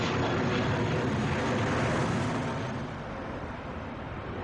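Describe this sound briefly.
Boeing 747-8F freighter's four GEnx-2B turbofans running at taxi power, a steady rushing jet noise with a faint whine.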